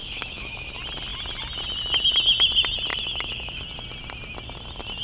United States Minor Outlying Islands - Laysan albatross soundscape ...
Laysan albatross soundscape ... Sand Island ... Midway Atoll ... laysan calls and bill clapperings ... warm ... slightly blustery morning ...